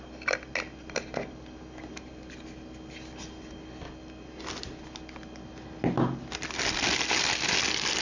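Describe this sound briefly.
A few small plastic clicks as lens caps are handled on a camera lens.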